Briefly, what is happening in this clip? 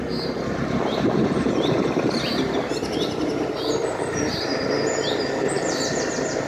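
A vehicle running steadily along a road, its engine and road noise a constant low rumble.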